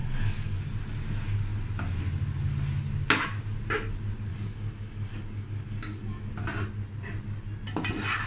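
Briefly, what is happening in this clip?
Metal spoon stirring boiled macaroni and vegetables in an aluminium pot.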